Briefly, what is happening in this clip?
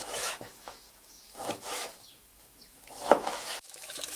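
A knife scraping and knocking on a cutting board as fat and membrane are trimmed from raw beef.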